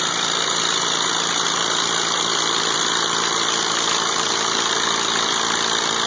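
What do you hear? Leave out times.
Briggs & Stratton I/C 18.5 hp twin-cylinder engine running steadily with no muffler, loud enough to distort the recording, on a test run of a homemade wood chipper whose disc it drives.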